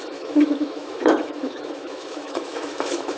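Metal clinks and knocks as the John Deere 4755's studded wheel hub is lowered onto its new bearing on the spindle housing and turned to seat, with one sharp clunk a little under a second in.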